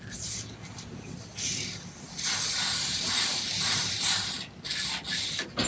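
Aerosol can of adhesive holding spray hissing in a few short sprays, the longest lasting about two seconds, as it is sprayed onto a lace wig's edge at the ear. The nozzle is pressed only lightly, so the sprays are brief.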